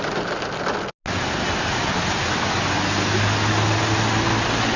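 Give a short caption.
Heavy rain with traffic: a steady rushing hiss of rain and wet road noise.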